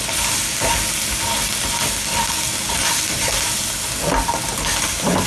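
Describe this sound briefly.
Garlic, jalapeño and pieces of fried pork chop sizzling in oil in a nonstick wok as they are stir-fried, with frequent clicks and scrapes of a silicone spatula against the pan over a steady hiss.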